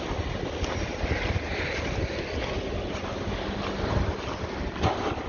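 John Deere 318G skid steer's diesel engine running with a steady low rumble, wind buffeting the microphone; a single sharp knock about four and a half seconds in.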